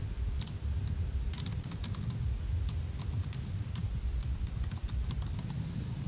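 Computer keyboard typing: a run of quick, irregular keystrokes, several a second.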